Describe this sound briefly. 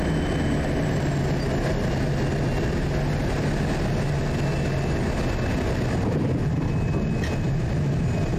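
Quest Kodiak's single turboprop engine and propeller running steadily, heard inside the cockpit during landing and rollout, with a faint high turbine whine that slowly drops in pitch.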